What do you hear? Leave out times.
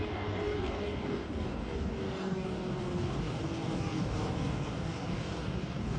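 Boeing 787 jet airliners climbing out after take-off. The first passes overhead, its engine tones falling in pitch, and fades away.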